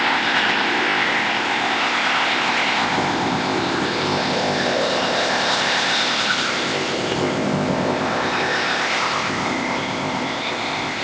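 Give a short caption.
Diesel multiple-unit trains at a station platform.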